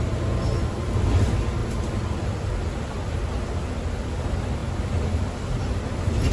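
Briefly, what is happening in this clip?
Volvo B9TL double-decker bus under way, its 9.4-litre Volvo D9B six-cylinder diesel and ZF EcoLife automatic gearbox giving a steady low rumble. A faint whine rises a few times as the bus gathers speed, with occasional short rattles.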